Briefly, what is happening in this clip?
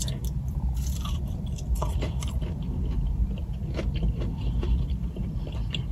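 Close-up chewing of a crispy breaded plant-based fried chicken nugget: small crunches and wet clicks scattered throughout. Underneath is the low steady hum of the car's engine idling.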